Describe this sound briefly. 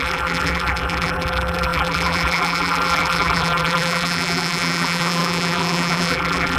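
Motorcycle engine running under way, heard from a camera mounted on the bike.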